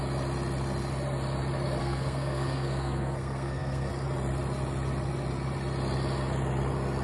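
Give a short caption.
Tractor engine running at a steady speed while driving a brush hog (rotary cutter) through grass, with an even, unchanging engine drone.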